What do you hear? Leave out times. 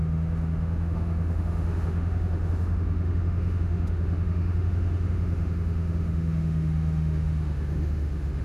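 2003 GMC Sierra pickup engine heard from inside the cab, pulling the truck hard down the road.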